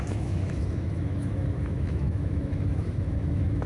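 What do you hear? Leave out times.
Steady low engine rumble.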